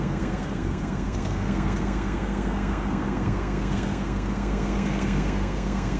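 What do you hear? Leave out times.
Road vehicle driving in town traffic, heard from inside the cabin: a steady low engine hum with tyre and road noise.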